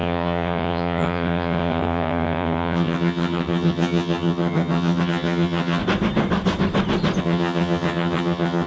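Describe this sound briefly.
1:24 scale model NZR Ab class steam locomotive and its freight train rolling along garden railway track with a steady rumble.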